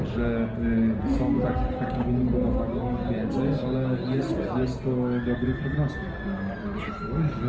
Congress Center, Katowice, Poland - (100 BI) IEM Masters
Binaural recording of a walk through a Katowice Congress center during an IEM Masters event.
Recorded with Soundman OKM on Sony PCM D100
województwo śląskie, Polska, 5 March, ~14:00